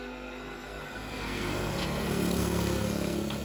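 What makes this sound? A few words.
road traffic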